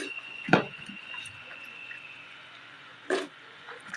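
Chunks of brinjal (eggplant) dropped by hand into a pan of simmering water with diced potatoes: a few separate soft plops and splashes, the last a couple of seconds after the others, over faint bubbling water.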